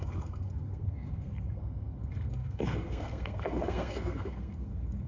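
Water splashing at the lake edge while a hooked carp is played: one sharp splash about two and a half seconds in, then a short run of smaller splashes, over a steady low rumble.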